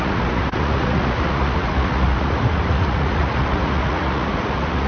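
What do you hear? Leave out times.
Steady road traffic noise with a heavy low rumble and no distinct single events.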